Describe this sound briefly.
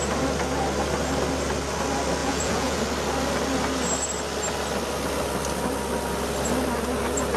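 The John Deere diesel engine of a 1999 John Deere 160LC excavator running steadily, a constant low hum with a fainter whine that slowly wavers in pitch.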